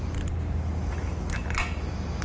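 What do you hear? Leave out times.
Torque wrench and socket on steel flange bolts.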